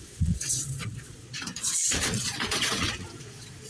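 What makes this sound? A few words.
clinking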